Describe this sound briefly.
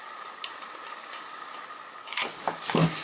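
Paper and crafting tools being handled on a table while a paper pocket is glued shut: scattered light ticks and clicks.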